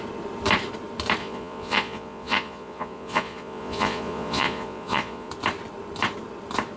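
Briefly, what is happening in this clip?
Knife slicing green onions on a plastic cutting board.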